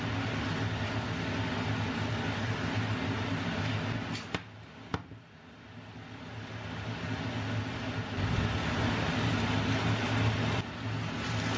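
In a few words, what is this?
appliance motor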